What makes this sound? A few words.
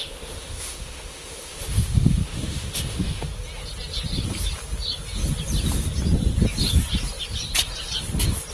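wind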